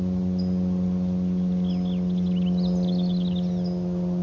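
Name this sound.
birds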